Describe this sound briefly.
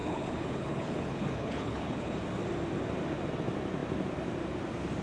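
Alstom Citadis 302 tram pulling away from a stop.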